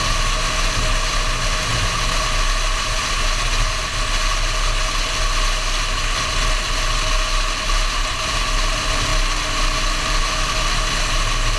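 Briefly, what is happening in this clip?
Suzuki Swift's 1.3-litre G13B naturally aspirated four-cylinder engine pulling while driving, heard from outside the car under a steady rush of wind and road noise. The engine's pitch climbs gradually.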